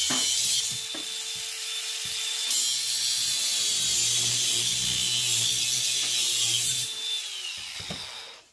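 DeWalt cordless angle grinder cutting metal, a steady grinding whine. About seven and a half seconds in it is switched off and spins down, followed by a few light clicks as it is set down.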